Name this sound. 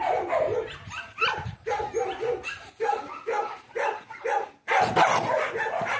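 dog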